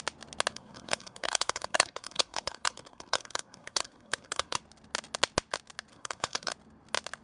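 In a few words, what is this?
firework fountain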